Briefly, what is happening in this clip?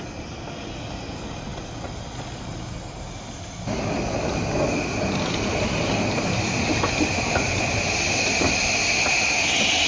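15-inch-gauge miniature steam locomotives standing at a station with steam hissing.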